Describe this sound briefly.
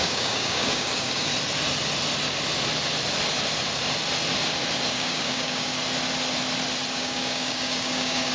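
Boeing 737's CFM56 turbofan engines running as the airliner taxis away from the gate: a steady jet rush with a high whine.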